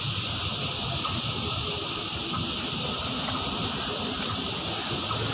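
Steady chorus of cicadas in the forest canopy, an unbroken high-pitched hiss.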